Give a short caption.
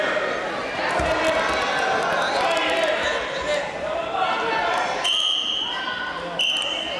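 People talking and calling out in a large sports hall, with a few short, high squeaks scattered through.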